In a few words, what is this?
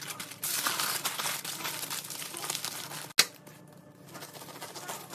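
aluminium foil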